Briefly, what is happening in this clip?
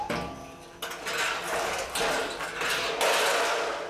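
Thin COLORBOND sheet steel being handled and bent by hand: clattering, rattling metal with a light ringing, loud bursts coming on suddenly several times.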